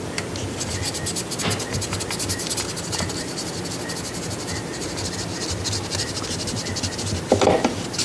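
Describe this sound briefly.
Fingers scratching and rubbing quickly over a 3D-printed plastic cage, a dense run of fine scraping strokes.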